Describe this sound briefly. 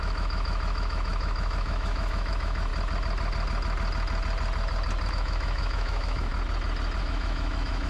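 Caterpillar C7 diesel engine idling steadily, heard close up in its engine bay, with a steady high whine over the engine note. It is running on a freshly installed replacement turbocharger.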